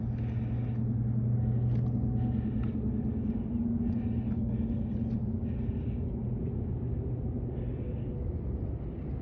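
Small engine running steadily with a low, even hum; its pitch lifts slightly about four seconds in.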